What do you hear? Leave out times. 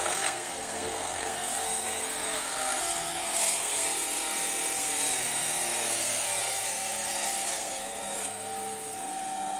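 Bench grinder running with a steady motor whine while a steel chipping-hammer blade is held against the spinning wheel, its edge being ground with a rasping hiss.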